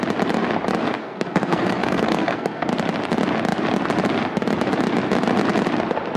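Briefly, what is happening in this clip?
Aerial firework shells bursting.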